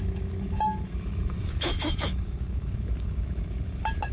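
A frying pan being handled and set on stones: a few light metal clinks and, about two seconds in, a short burst of scraping, over a steady low rumble.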